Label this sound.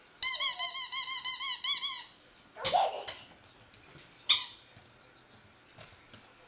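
squeaky toy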